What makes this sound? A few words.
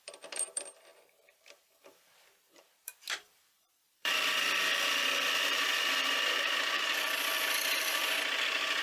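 bandsaw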